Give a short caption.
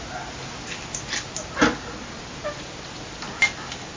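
Small metal parts being handled on a lathe's cross-slide: scattered light metallic clicks and taps at irregular intervals.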